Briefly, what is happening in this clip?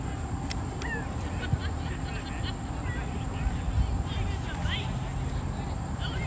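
Open-air sports-field ambience: faint distant voices of players and spectators calling across the pitch, mixed with many short chirping calls scattered throughout, a steady thin high-pitched drone and a low rumble.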